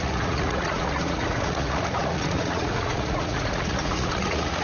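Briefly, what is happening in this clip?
Chicken pieces sizzling and crackling on the wire mesh of a tabletop yakiniku grill, with occasional light clicks of metal tongs, over a steady low hum.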